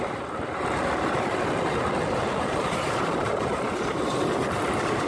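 Steady rush of wind and road noise from a motorcycle on the move, holding an even level throughout.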